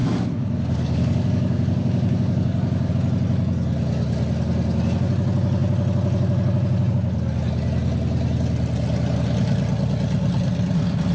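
Lifted GMC mud truck's engine running steadily at low revs as the truck crawls out of a mud pit.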